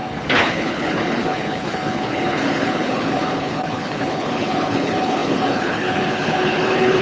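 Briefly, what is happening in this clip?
Japanese railway level-crossing warning bell ringing steadily while a train runs past, its rumble building up and peaking before fading.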